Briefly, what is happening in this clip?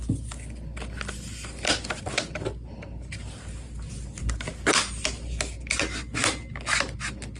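Handling noise from an air rifle and its foam-lined cardboard box: irregular sharp clicks and knocks with patches of rustling between them.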